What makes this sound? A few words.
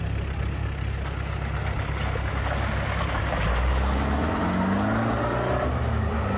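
truck engine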